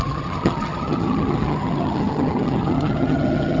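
Bus-station traffic noise with a single whining tone that slowly rises, falls and rises again in pitch.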